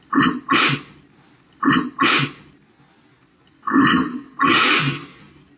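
A man choking on grated Parmesan while eating pizza: three harsh, explosive coughing fits, each of two quick bursts, the third drawn out longer than the first two.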